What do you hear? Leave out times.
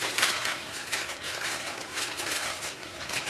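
Baking paper being unrolled, pulled and rustled over a metal baking tray.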